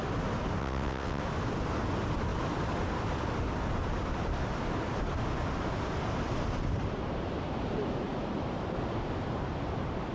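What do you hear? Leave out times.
Sea surf washing on a sandy beach, with wind rumbling on the microphone.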